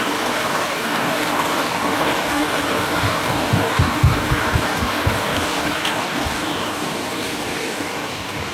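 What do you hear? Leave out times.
Shallow spring-fed stream running over rocks and logs, a steady rush of water.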